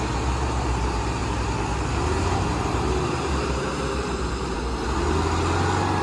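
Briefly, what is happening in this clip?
Diesel tractor engines working hard under load as one tractor tows another, with its loaded trolley, out of mud on a chain; the engine pitch rises and falls a few times as the throttle changes.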